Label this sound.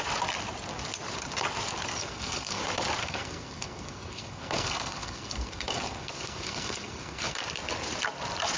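saw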